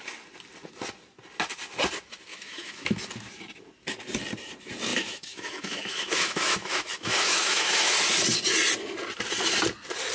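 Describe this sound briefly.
Small cardboard box being handled and opened: cardboard scraping and rubbing, with short knocks.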